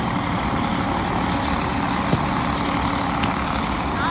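Steady low outdoor rumble with a faint hum, and one sharp knock a little past two seconds in, fitting a soccer ball being kicked.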